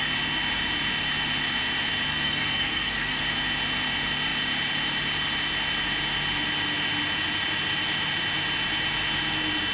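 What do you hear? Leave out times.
Spinner TC77-SMCY CNC lathe running.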